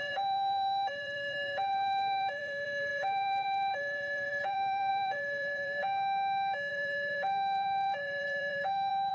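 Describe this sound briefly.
Railway level-crossing warning alarm sounding: a loud two-tone signal alternating high and low in a steady repeating pattern. It warns that a train is approaching the crossing.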